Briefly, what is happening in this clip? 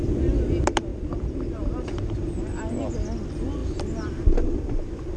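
Steady rumble of wind and rolling on a moving action camera, with a few sharp knocks as it jolts over the paving. Faint voices of passers-by come and go in the background.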